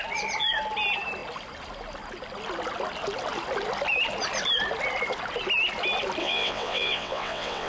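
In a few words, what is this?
trickling water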